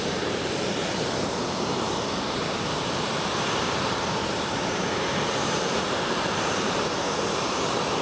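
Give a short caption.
Delfin L-29's single Motorlet M-701 turbojet running.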